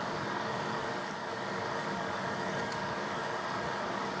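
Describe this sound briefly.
Milling machine spindle running steadily, a constant machine hum made of several fixed tones, while a drill bores a screw hole through a small steel thrust plate.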